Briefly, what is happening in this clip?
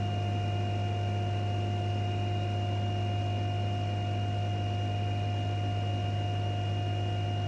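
FAE BL1 variable-torque mulcher head running on a Cat 305 mini excavator's hydraulics, its belt-driven rotor spinning at about 3000 RPM: a loud, steady low hum with a high whine over it. The head is freshly tuned to its 3000 RPM spec.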